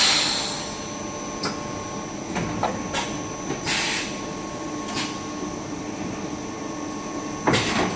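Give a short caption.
Tongda HTSII-5L double-station, three-head extrusion blow moulding machine cycling as it makes plastic bottles.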